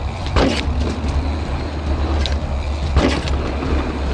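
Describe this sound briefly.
Mountain bike ridden down a rough trail.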